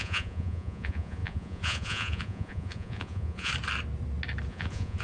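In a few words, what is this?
metal pins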